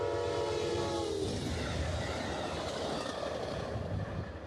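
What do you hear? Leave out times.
Amtrak GE Genesis P42DC locomotive sounding its horn in three blasts as it approaches, the last blast dropping in pitch as the locomotive passes.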